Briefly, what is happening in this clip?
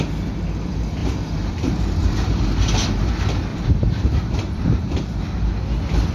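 Passenger coaches of a Bangladesh Railway intercity train rolling past over a steel girder rail bridge: a steady rumble of wheels on rail with a running clickety-clack of wheels over the rail joints.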